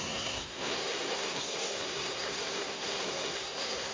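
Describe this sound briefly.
DeWalt jobsite table saw running and cutting walnut stock for bridle joints.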